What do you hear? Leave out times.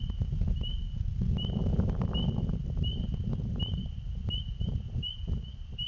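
A frog calling steadily.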